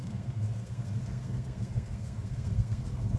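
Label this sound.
car engine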